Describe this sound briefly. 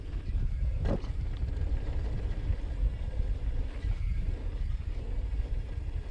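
Mountain bike descending a dirt trail heard from a bike-mounted camera: a steady rumble of tyres on packed dirt and wind on the microphone, with the chain and frame rattling over bumps. A few sharp knocks come through.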